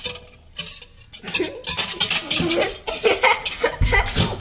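A wire whisk rattles and clinks against a stainless steel mixing bowl in quick, uneven strokes. About four seconds in comes a heavy low thump as the bowl tips and the punch spills.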